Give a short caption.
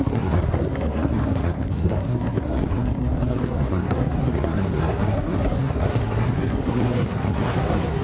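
Motorcycle engine riding at highway speed.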